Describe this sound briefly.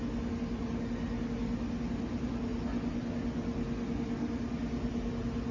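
Steady mechanical hum with a low, even tone and a fainter tone an octave above, like a running motor or ventilation fan.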